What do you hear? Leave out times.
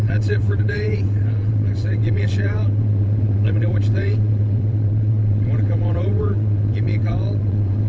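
Steady low drone of a semi truck's diesel engine and road noise heard inside the cab, with a man's voice talking on and off over it.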